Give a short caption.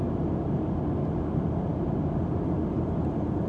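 Steady, loud jet engine noise inside the passenger cabin of a Boeing 737-700 with CFM56-7B turbofans. It is a dense, low noise that holds level throughout, with no distinct events.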